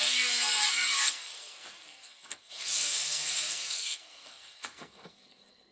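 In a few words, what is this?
angle grinder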